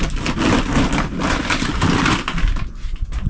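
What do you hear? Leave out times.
Water splashing and pouring in long rushing stretches with pauses between them.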